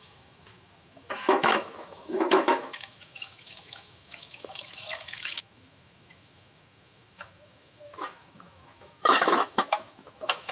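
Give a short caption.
Insects trilling steadily in one high, even tone. Over it comes a run of clicks, knocks and clatter as camp cooking gear is handled.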